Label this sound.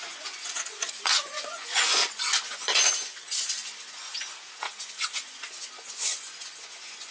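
wooden boards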